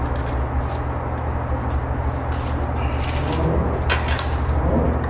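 Light metallic clicks and taps of a hand tool working at the metal top fitting of a high-voltage cable termination, over a steady low hum. The loudest two clicks come about four seconds in.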